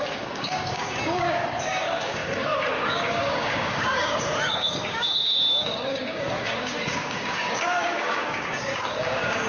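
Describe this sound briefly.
Indistinct voices of spectators and players echoing through a gym, with a basketball bouncing on the hardwood court during play.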